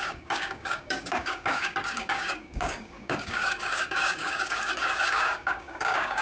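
A spoon stirring thick yogurt and cucumber in a stainless steel pot, scraping and knocking against the pot's sides and bottom in quick, irregular strokes, with a longer continuous scrape a little past the middle.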